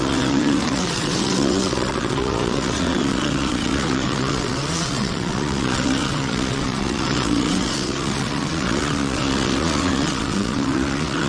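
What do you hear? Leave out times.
Off-road motorcycle engine under race riding, revving up and down without a break as the throttle is worked.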